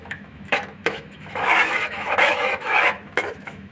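Metal spatula scraping and stirring in a metal pan, working ghee into melted caramelised sugar: repeated scraping strokes with a few sharp clicks of metal on the pan.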